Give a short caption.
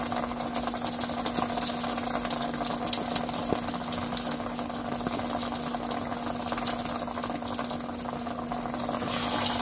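Chapli kebab patties sizzling as they shallow-fry in hot oil in a cast-iron skillet: a steady crackling hiss with a few light clicks.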